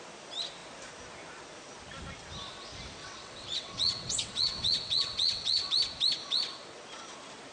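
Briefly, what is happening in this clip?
A bird singing outdoors: a few scattered high chirps.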